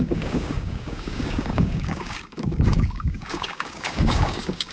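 Wind on the microphone and water sloshing around a fishing kayak, with a few dull knocks and splashes, the loudest about three seconds in, as a hooked bass is fought and brought to the boat.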